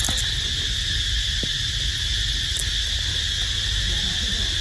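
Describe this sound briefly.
A steady, high-pitched drone of an insect chorus, with a few scattered soft clicks.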